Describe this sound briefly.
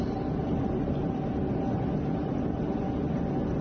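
A jewellery laser welding machine running with a loud, steady hum.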